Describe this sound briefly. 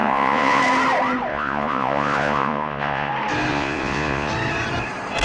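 Car chase: tyres screeching and engines revving as cars swerve at speed, with police sirens wailing.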